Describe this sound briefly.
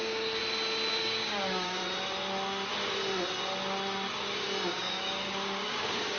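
Bissell PowerForce Compact upright vacuum cleaner running on carpet with a steady motor whine.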